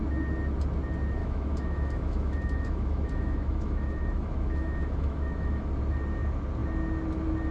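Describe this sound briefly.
Heavy vehicle engine running steadily, heard from inside the cab as a low rumble.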